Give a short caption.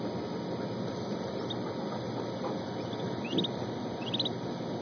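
Turkey poult peeping: short high squeaks in quick clusters of three or four rising notes, repeated irregularly several times, over a steady low hiss.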